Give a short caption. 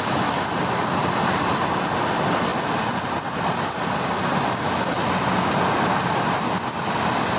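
Polson Logging Company No. 2 steam locomotive idling: a steady hiss of steam with a thin, high, unchanging tone held over it.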